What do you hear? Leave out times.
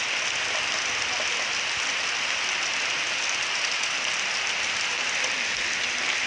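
Steady hissing background noise throughout.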